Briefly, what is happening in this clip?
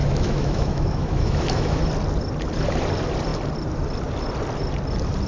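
Wind rumbling on the microphone over water.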